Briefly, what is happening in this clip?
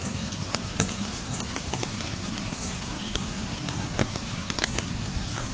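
Outdoor background noise: a steady low rumble with many scattered sharp ticks and pops throughout.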